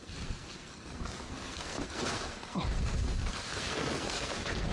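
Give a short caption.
Rustling and irregular low thumps from someone moving through forest undergrowth, with wind buffeting the microphone.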